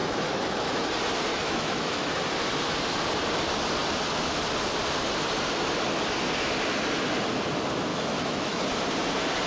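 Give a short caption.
Industrial vacuum system's suction nozzle sucking up wet concrete rubble and water left by hydrodemolition.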